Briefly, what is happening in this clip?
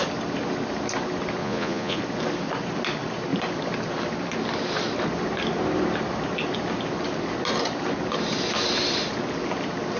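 Close-up eating sounds of yogurt and granola: chewing and crunching, with scattered clicks of a metal spoon against the bowl.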